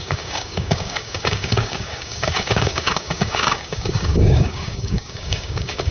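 Hoofbeats of a horse cantering on a sand arena: soft, uneven thudding, with one sharper knock a little under two seconds in.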